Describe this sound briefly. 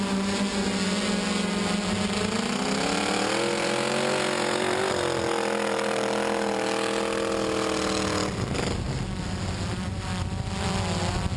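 Steady hum of a hexacopter's motors and propellers, with a truck engine revving up and falling back again and again beneath it.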